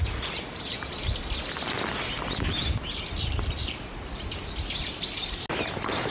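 Birds chirping in quick repeated high notes over footsteps on a walking trail, with one sharp knock about two and a half seconds in.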